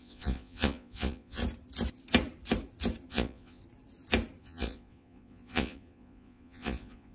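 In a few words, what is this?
knife chopping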